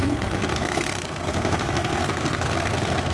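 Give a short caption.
Small mini bike engines running steadily at the drag strip start line, with a few brief revs and dips in the engine note.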